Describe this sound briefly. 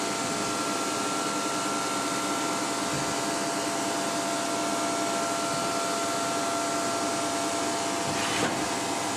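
Matsuura RA1 CNC vertical machining center running: a steady mechanical whine of several held tones over a hiss.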